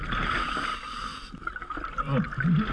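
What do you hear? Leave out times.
A scuba diver breathing underwater through a regulator.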